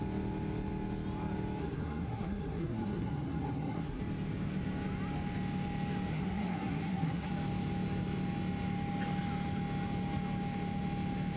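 Steady cabin roar of a Boeing 777-300ER climbing after takeoff, its GE90-115B engines running under a constant rush of air, with a low hum and a steady whine that grows stronger about four and a half seconds in.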